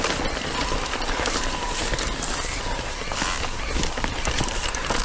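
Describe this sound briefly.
Electric mountain bike riding fast down a dirt singletrack: a steady rush of wind on the microphone and tyre noise, with sharp clatters and knocks as the bike goes over bumps.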